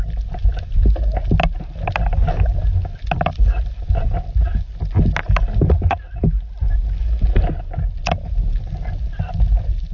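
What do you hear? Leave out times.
Muffled underwater sound picked up by a camera in a waterproof housing: a low rumble of moving water with frequent sharp clicks and knocks from the gear being handled.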